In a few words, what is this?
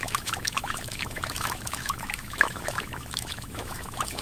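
water splashing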